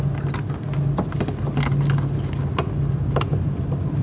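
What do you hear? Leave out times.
Scattered small clicks, taps and light rattles of multimeter probe leads and plastic wiring being worked into a cramped sensor connector in an engine bay, over a steady low hum.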